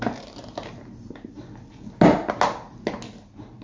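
A few short knocks and scrapes of a utensil against a bowl as whipped cream is added to the mixture, the loudest a little over two seconds in.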